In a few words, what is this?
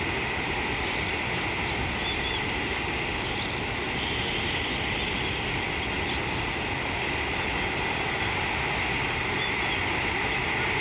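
insects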